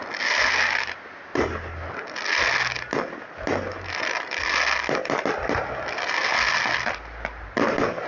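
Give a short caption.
Aerial fireworks display.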